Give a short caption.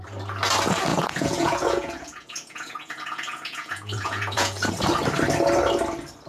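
Electrolux dishwasher's wash pump humming, with water spraying and splashing over the racks and dishes, heard from inside the tub.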